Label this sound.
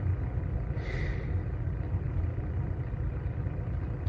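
breathing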